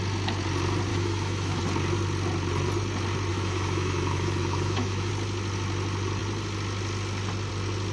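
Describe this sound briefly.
JCB 3DX backhoe loader's diesel engine running steadily under work, with a strong low hum.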